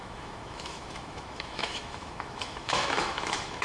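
Packaging being handled: rustling crinkles and a few sharp clicks, the loudest about three seconds in.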